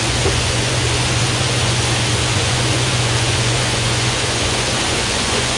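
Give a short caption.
Heavy rain falling steadily on leafy trees: a dense, even hiss. A steady low hum runs beneath it.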